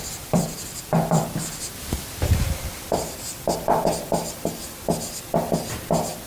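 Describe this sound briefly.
Marker pen writing on a whiteboard: a long run of short squeaky strokes and taps as a line of text is written out.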